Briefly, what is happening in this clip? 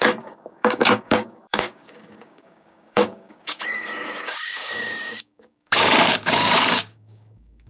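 A power drill runs in several short bursts, boring holes into a clamped wood piece.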